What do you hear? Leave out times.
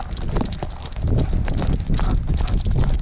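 A running dog's paws striking dry dirt, heard from a camera strapped to its harness: quick, rhythmic thuds and knocks from the mount, over a low rumble on the microphone.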